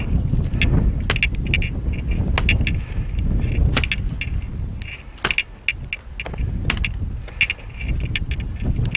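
Walking and handling noise from someone carrying a wooden mallet: a low rumble with sharp knocks and clicks about every second, two of them louder in the second half.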